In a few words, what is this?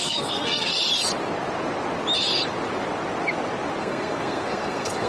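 monkey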